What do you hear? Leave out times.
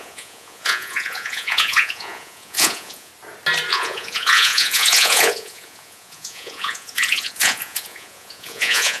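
Hands washing chunks of raw beef in a basin of water: irregular splashing and sloshing, with water dripping off the pieces as they are lifted out and squeezed.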